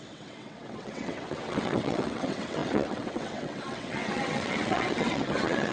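Street traffic noise, a steady rush of passing vehicles that grows louder about a second in, with a few brief clatters.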